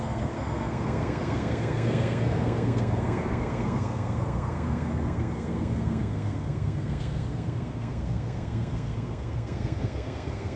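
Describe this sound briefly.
Heavy diesel trucks running, a steady low engine drone.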